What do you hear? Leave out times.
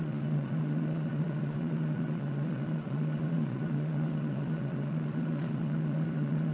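Steady cabin drone of a Boeing 737-800 on the ground with its CFM56 engines at idle: a strong low hum with several thin, steady higher tones over an even rushing noise.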